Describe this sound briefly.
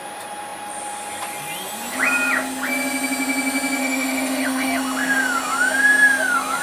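6040 CNC router at work.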